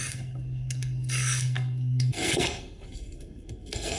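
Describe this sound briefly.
Dry, papery onion skin being torn and peeled off by hand, crinkling in short spells, with light knife taps as the onion is trimmed on a wooden chopping board.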